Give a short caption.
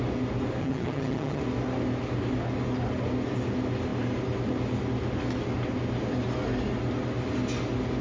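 Steady machine hum, a low drone of several held tones at an even level, with a few faint clicks over it.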